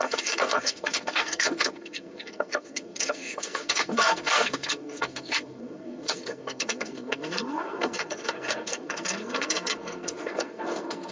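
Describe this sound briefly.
Scattered light clicks, taps and scrapes of wood and small objects being handled on a workbench.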